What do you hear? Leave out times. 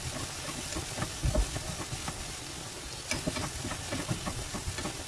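Sliced red onion and green capsicum frying in butter in a non-stick pan: a quiet steady sizzle, with scattered clicks and scrapes of a spatula stirring them.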